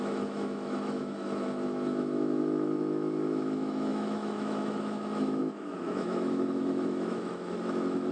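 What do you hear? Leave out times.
Zontes G1 125's single-cylinder engine pulling the bike along at fairly steady revs.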